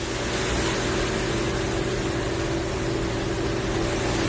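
Steady machinery hum with an even hiss, stepping up slightly at the start and then holding level.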